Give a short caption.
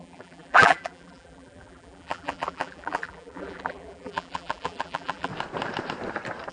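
Airsoft gun firing single shots.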